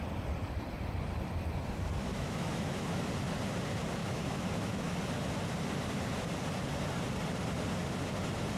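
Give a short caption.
Kirkjufellsfoss waterfall pouring, a steady full rushing of falling water.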